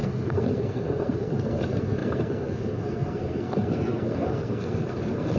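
Steady low rumble of wind and water around a boat at sea, with a few faint clicks.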